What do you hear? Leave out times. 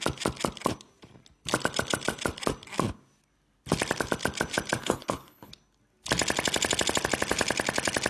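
Home-machined fire eater (flame-licker) engine running with a rapid, even clatter of pops.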